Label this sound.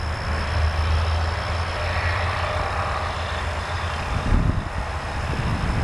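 traffic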